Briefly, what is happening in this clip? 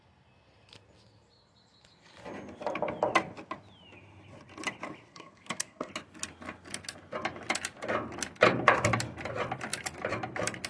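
A small socket ratchet clicking in quick runs as a 10 mm bolt on a brake master cylinder bracket is tightened.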